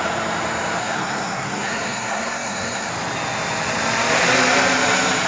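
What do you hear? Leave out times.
Quadcopter on a 660 Scarab frame flying overhead.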